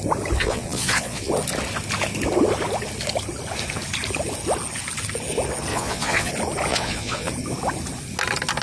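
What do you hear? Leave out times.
Footsteps wading through shallow water and mud.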